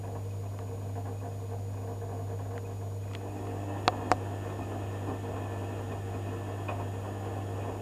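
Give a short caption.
Zanussi FJ1093 Jetsystem washing machine tumbling wet laundry in a cotton wash.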